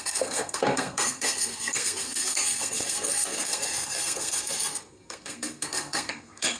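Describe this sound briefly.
A wire hand whisk beating hot milk in a stainless steel saucepan, with rapid, continuous clicking and rattling of the wires against the pan and a few louder knocks. The milk is being whipped to a froth for cappuccino.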